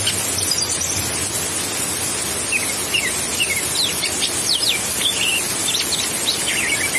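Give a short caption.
Oriental magpie-robin (kacer) singing: a run of quick, squeaky, sliding whistles and short chirps over a steady rushing water noise.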